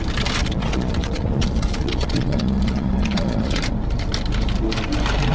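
A woman's closed-mouth 'mmm' moans of enjoyment while eating, mostly short, with one held for about a second near the middle. Under them runs a steady crackling and rustling.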